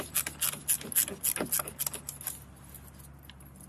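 Rapid run of small clicks, about five a second, from a tool working loose the terminal of a power wire in a pickup's engine bay. The clicking stops a little past halfway.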